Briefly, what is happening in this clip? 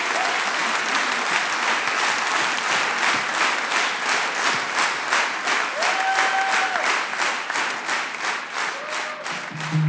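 Concert audience applauding.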